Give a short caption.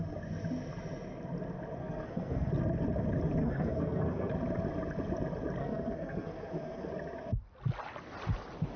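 Muffled underwater sound through a camera housing: a steady low rumble with faint steady hum tones.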